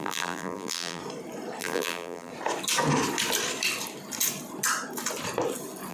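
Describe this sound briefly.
Close-miked wet eating sounds: lip smacking, chewing and sucking as two people eat yellowfin tuna with their fingers, with many sharp mouth clicks.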